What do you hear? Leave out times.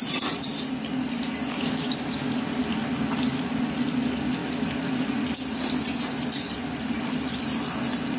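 Metal spatula scraping and stirring Gobindobhog rice as it fries in ghee in a metal kadai, grains rattling against the pan.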